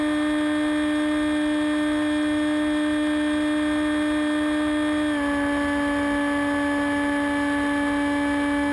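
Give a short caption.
Hawk Sky electric RC plane's brushless motor and propeller whining at a steady high pitch, heard close up from a camera on the plane.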